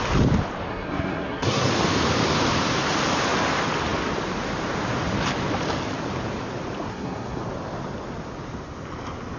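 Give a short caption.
Shore-break surf washing in shallow water around the feet, with wind on the microphone.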